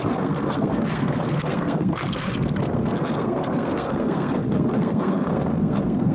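PKP EP07 electric locomotive standing at the platform with its cooling blowers running: a steady, loud rushing noise.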